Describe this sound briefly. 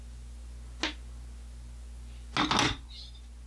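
Plastic toy sword creaking and clicking in the hand as it is turned.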